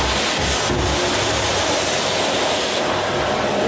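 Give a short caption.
Electrolux vacuum cleaner running steadily on a wooden floor, a high hissing rush with a faint steady hum under it, changing briefly a dozen or so times as the floor nozzle is pushed back and forth.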